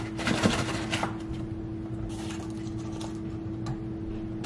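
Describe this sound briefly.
Baking prep: a plastic measuring cup scooping and tapping between a jar and a mixing bowl, a spice can handled, and a wooden spoon stirring batter in the bowl, heard as a run of clicks, taps and scraping bursts over a steady low hum.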